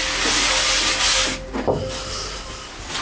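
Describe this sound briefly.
Long wooden rolling pin rolling back and forth over a thin sheet of buckwheat soba dough on a wooden board.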